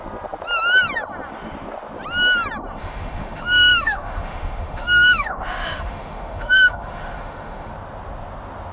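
Cow elk giving five short, high calls about a second and a half apart, each rising then falling in pitch; the calls stop about six and a half seconds in.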